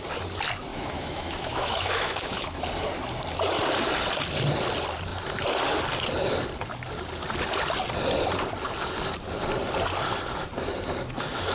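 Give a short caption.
Sea water sloshing and slapping against a small outrigger boat's hull with wind on the microphone.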